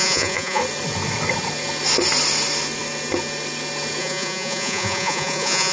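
Scuba diver breathing through a regulator underwater: hissing breaths about every three seconds, with a few sharp clicks and a steady low hum underneath.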